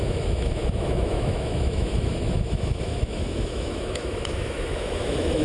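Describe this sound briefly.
Steady rush of wind on the microphone over the rumble of longboard wheels rolling on asphalt, ridden fast downhill.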